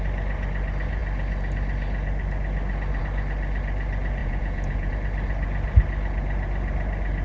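A steady low mechanical hum, like an idling engine, with a faint thin whine above it. One brief low thump near the end.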